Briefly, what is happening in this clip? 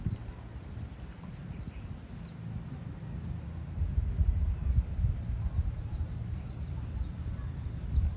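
Evening outdoor ambience.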